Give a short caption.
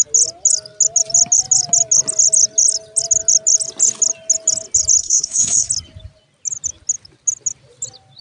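Pipit nestlings begging for food.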